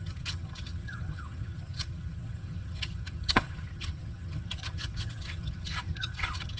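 Kitchen knives scraping and slicing the thick peel off raw cassava roots: irregular short scrapes and clicks, with one sharper knock about three seconds in.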